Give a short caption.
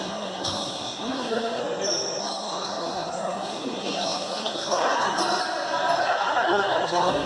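Futsal ball being kicked and bouncing on a hard indoor court, with players shouting to each other. It all echoes in a large gym hall.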